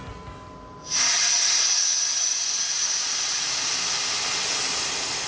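Air rushing into an evacuated vacuum chamber through an opened ball valve: a loud hiss that starts suddenly about a second in and slowly tapers as the chamber repressurizes.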